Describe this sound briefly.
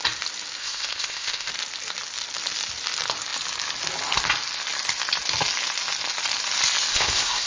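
Eggs frying in oil in a nonstick pan: a steady high sizzle with frequent sharp pops and crackles of spattering oil.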